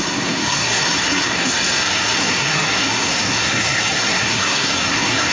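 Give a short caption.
Coal hopper cars of a freight train rolling past, with a steady rumble of wheels on rail.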